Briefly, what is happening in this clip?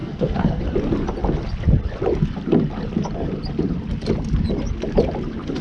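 Small water ripples lapping and slapping irregularly against the hull of a small fishing skiff, with wind rumbling on the microphone.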